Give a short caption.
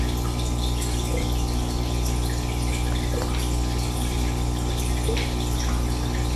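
Aquarium filter running in a shrimp tank.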